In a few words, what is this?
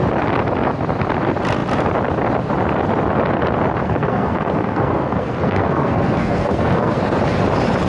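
motorbike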